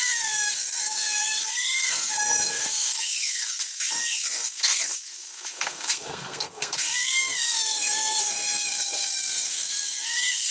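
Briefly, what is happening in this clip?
Electric angle grinder cutting sheet metal for a patch panel. Its whine dips and recovers as the wheel bites, over a high hiss.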